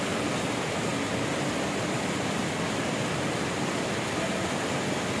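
Steady rushing of white water as a steep mountain stream cascades over boulders.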